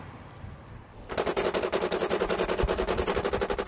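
A long burst of rapid automatic fire, about a dozen sharp shots a second, starting about a second in after a faint hiss.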